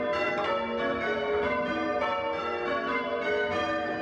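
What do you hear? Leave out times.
A ring of six church bells, tenor in A, rung full-circle in change ringing, with a continuous stream of strikes heard from the ringing chamber below. They are a mixed set of bells last tuned in 1924, and they sound harsh and fairly untuneful.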